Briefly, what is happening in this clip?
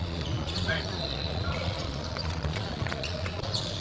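Live basketball game sounds in a gym hall: a basketball bouncing on the hardwood court amid players' and spectators' voices, with the echo of a large hall.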